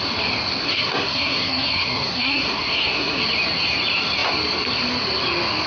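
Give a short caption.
Night insects chirping steadily in a cricket-like chorus: a constant high trill with a busier pulsing chirp a little lower in pitch, and scattered faint ticks.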